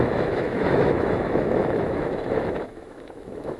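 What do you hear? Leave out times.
Wind rushing over the camera's microphone and the tyres of a Giant Glory downhill mountain bike rolling fast over a dry dirt trail.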